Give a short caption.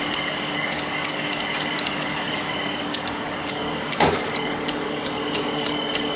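Idling truck engine, a steady hum with a constant high whine.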